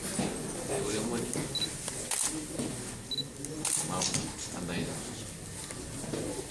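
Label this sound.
camera shutter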